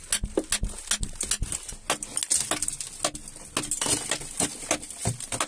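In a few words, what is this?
hammer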